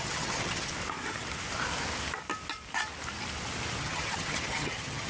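Duck curry boiling in a metal pot over a wood fire, a steady hiss, with a few sharp clinks of a metal spoon against the pot around the middle as it is stirred.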